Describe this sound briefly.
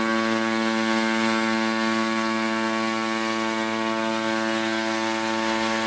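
Gas-engine hybrid pentacopter in flight: its petrol engine and rotors make a loud, steady drone that holds one pitch throughout.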